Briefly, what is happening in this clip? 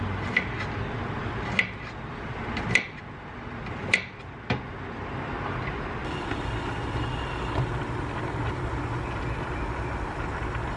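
A kitchen knife cutting cherry tomatoes on a wooden chopping board.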